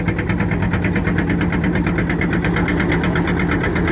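Boat engine running steadily, with a fast, even pulsing beat.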